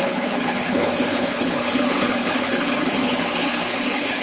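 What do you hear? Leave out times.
Band saw running with a steady motor hum and blade hiss as a small block of wood is fed and turned against the blade to cut out a shape.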